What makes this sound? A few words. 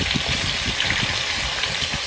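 frying fish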